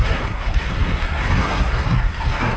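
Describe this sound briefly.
Water rushing and splashing along the hull of a Laser Pico sailing dinghy under way, mixed with wind buffeting the microphone.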